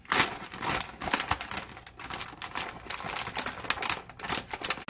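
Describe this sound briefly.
Dried anchovies rattling in a dry frying pan as they are stir-fried.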